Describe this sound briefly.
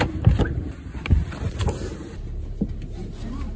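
Getting into a car: clicks and knocks from the door handle and door with clothing rustle.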